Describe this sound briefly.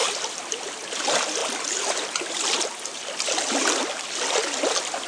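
Small lake waves lapping and splashing irregularly against rocks at the shore, a steady wash of water broken by many small splashes.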